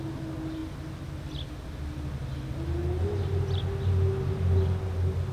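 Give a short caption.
A motor running steadily.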